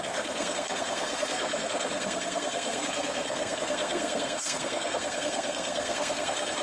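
Boat engine idling with a steady, fast-fluttering buzz. Two sharp clicks cut through it, about halfway through and near the end.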